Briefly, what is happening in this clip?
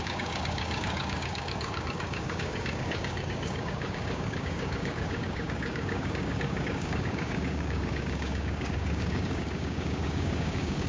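Engine running steadily.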